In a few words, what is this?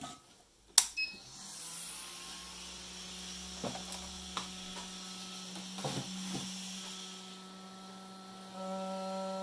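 hot air station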